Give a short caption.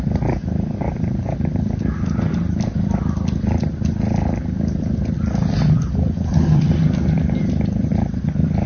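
Kitten purring steadily in a low rumble while chewing a slice of corned beef, with small wet chewing clicks over the purr.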